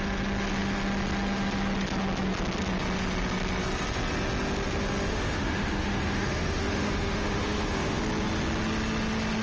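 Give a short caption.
Vehicle engine running at a steady cruising speed, with road and wind noise.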